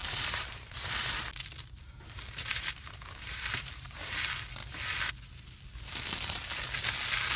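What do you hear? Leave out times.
Dry powdery material being crushed over and over, a run of irregular crunches with short gaps between them.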